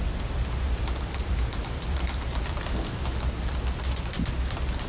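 Several pet rats eating dry food in a bed of wood shavings: quick, irregular crunching and clicking of their chewing.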